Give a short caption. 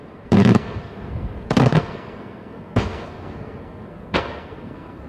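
Daytime aerial fireworks shells bursting in a long, irregular series of sharp bangs.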